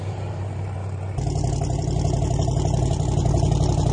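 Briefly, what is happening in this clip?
Pro Mod drag car's engine revving hard.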